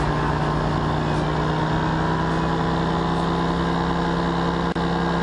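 Paramotor engine running at a steady pitch in flight. The sound cuts out for an instant about four and a half seconds in.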